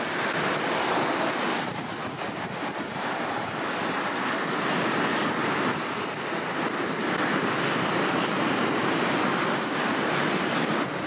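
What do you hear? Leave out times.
Floodwater of a swollen river rushing past bridge piers: a loud, steady rush of water.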